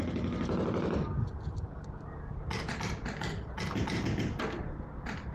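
Paintball gunfire: a rapid rattling burst of shots about half a second in, then several quick volleys of sharp pops over the following seconds.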